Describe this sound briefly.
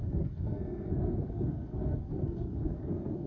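Wind buffeting the microphone, a loud, unsteady low rumble that swells and eases.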